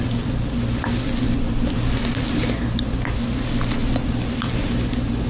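Plastic tweezers clicking close to the microphone, about five separate clicks roughly a second apart, over a faint steady low hum.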